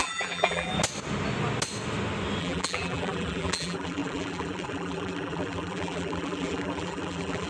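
Hammer striking steel while bullet teeth are changed on a Bauer trench cutter's cutting wheel: five sharp metallic blows about a second apart, the first ringing, then a steady machinery noise.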